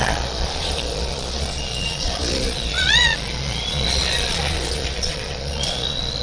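A few short, high-pitched animal calls over a steady low rumble, the clearest one about three seconds in, rising then falling in pitch.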